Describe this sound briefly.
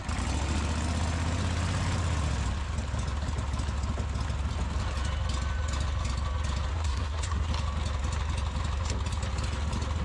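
ProDrive surface-drive mud motor running a boat at speed, with the prop throwing a wake.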